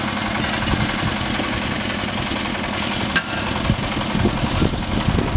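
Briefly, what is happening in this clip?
Engine of a raft-mounted geotechnical drilling rig running steadily.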